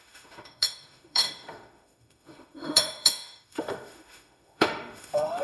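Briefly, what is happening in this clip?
Solid 6061 aluminium bus bars clinking against one another as they are handled and set down on a stack.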